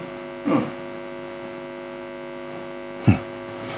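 Steady electrical mains hum made of several fixed low tones, heard on a video-call audio feed, with two short faint blips, one just under a second in and one near the end.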